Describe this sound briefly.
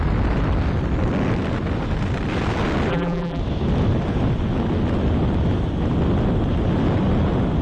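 Loud, steady wind rushing over the microphone of a phone held on a moving motorcycle at speed.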